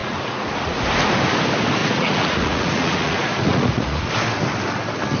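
Ocean surf washing up the beach around the wader's legs, with wind buffeting the microphone; the rush of water swells louder about a second in.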